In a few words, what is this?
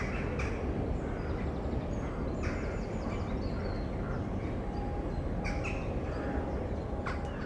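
bird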